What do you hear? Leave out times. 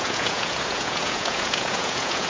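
Steady rain falling on a surface: an even hiss dense with many small, separate drop impacts.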